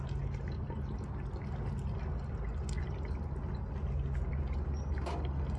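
Hot oil bubbling and crackling in a propane turkey fryer pot with the fried turkey still in it, over a low steady rumble. A single sharp click comes about five seconds in.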